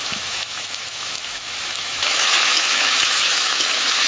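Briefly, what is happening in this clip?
Diced potatoes frying in hot mustard oil with panch phoron in a kadai, sizzling loudly.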